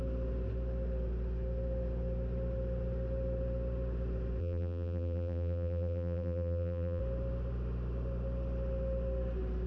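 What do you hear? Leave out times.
John Deere 270 skid steer's diesel engine running steadily while the machine works, heard from inside the operator's cage: a low, even drone with a steady high whine held over it.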